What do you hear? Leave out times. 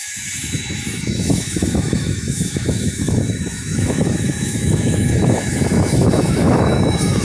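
Two standing steam locomotives hissing steam.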